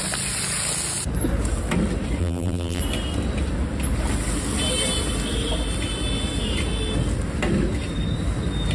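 A steady hissing wash for about two seconds, then a sudden change to the even rumble of roadside traffic, with a few faint horn toots.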